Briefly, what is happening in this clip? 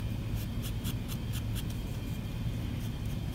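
Foam brush dabbing paint onto a foam collagraph stamp: faint, quick scratchy taps scattered throughout, over a low steady hum.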